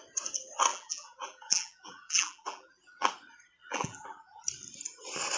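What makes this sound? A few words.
ice chewing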